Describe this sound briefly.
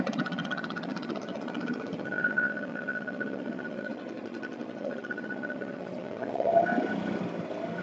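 Gas-powered backpack leaf blower running, its engine pitch wavering.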